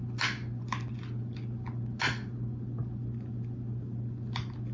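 Long-nosed butane utility lighter being clicked to light a candle: two sharp clicks of its trigger-operated igniter about two seconds apart, with a few fainter clicks of handling between and after, over a low steady hum.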